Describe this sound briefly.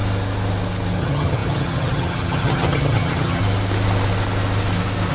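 Steady low mechanical hum from a running motor.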